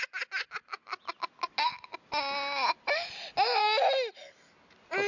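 A baby giggling in a quick run of short bursts that slows and fades over the first two seconds, followed by long, high, wavering squeals that break off briefly before another starts near the end.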